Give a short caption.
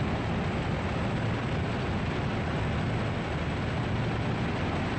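Helicopter in flight, heard from inside the cabin: loud steady rotor and engine noise with a thin high whine.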